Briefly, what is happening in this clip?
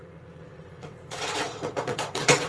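Microwave oven running with a steady hum.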